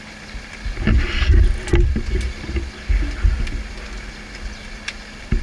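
Low rumbling and knocking on an action camera's microphone, with a sharp click about one and a half seconds in and a lighter knock near the end.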